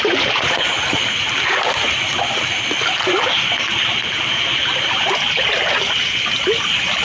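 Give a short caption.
Shallow stream water splashing and trickling as someone wades through it.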